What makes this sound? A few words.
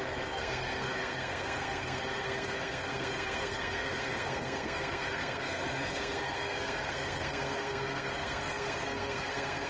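freight train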